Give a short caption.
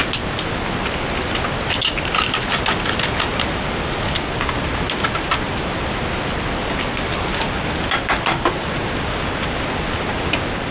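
Clicks, taps and light knocks of plastic and sheet-metal parts being handled and pried apart as a video projector is taken apart by hand.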